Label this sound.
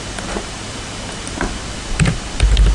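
computer keyboard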